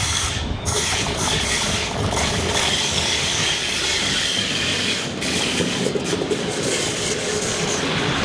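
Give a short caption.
Passenger train of old green coaches rolling past close by.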